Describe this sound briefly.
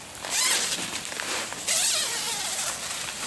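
Zip on the mesh bug-net inner door of a Pomoly tipi tent pulled in three strokes. The first is the longest and loudest, and each rises and falls in pitch as it runs.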